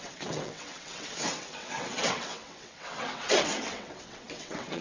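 Old steel-framed table with a wooden top being handled and set down: a string of scrapes and knocks as the metal legs drag and bump, one louder knock past the middle.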